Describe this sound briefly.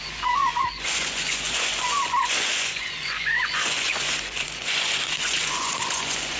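Birds calling with short chirps.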